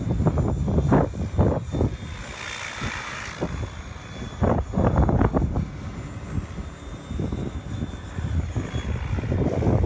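Radio-controlled model helicopter flying aerobatic passes, its rotor and motor noise swelling as it comes near about two and a half seconds in and then fading. Gusty wind rumble on the microphone.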